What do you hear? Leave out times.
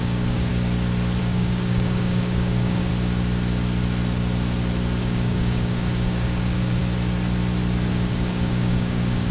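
Steady electrical mains hum with a stack of overtones under a constant loud hiss: noise on the recording's audio line or tape, not sound from the scene.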